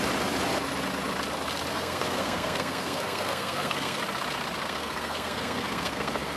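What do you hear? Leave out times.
Eschlböck Biber 84 wood chipper running under load, driven by a Case Magnum 340 tractor, chipping whole conifer trees fed in by its crane and blowing the chips into a trailer: a loud, steady din of engine and cutting.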